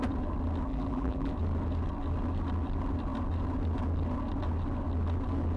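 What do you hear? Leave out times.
Loud, steady rumble of wind and road vibration picked up by a camera mounted on a moving bicycle, with motor traffic running behind. A few sharp ticks stand out now and then.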